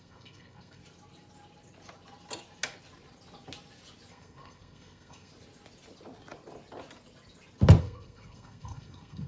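Turntable being set to play: a few sharp mechanical clicks from the tonearm, then just before the end a single loud, deep thump through the speakers as the stylus drops onto the spinning vinyl record, followed by faint ticking from the groove.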